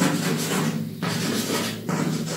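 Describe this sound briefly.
Chalk scratching on a blackboard in a run of short strokes as words are written, over a steady low hum.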